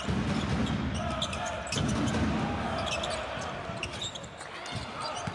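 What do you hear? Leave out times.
A basketball bouncing on a hardwood court amid the thuds and footfalls of play in a large arena.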